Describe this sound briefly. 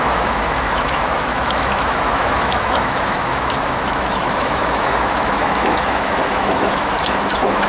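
Yellow Labrador puppy gnawing a raw chicken leg bone.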